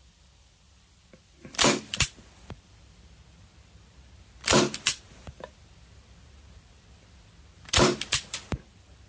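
Marushin M10 Military & Police gas revolver firing three shots at a cardboard box, about three seconds apart. Each shot is a sharp pop followed by one or two lighter clicks.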